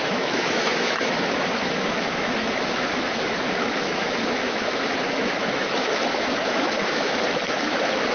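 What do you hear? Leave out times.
Stream water running steadily over rocks.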